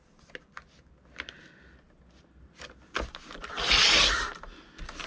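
Paper being handled with a few soft clicks, then a stack of journal pages being cut along the top edge: one noisy cutting stroke lasting about a second, about three and a half seconds in.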